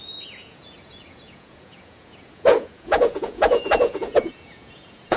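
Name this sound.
ambience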